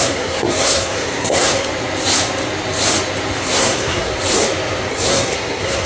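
Small knife peeling and cutting a tomato by hand, a soft rasping stroke about every three-quarters of a second, with two light clinks in the first couple of seconds.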